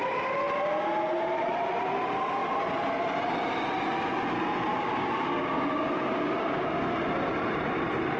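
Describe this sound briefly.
Busan subway electric train pulling out of the station.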